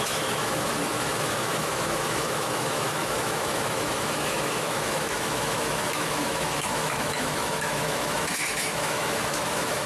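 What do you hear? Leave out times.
Chicken legs deep-frying in a kadai of bubbling oil, a steady sizzle.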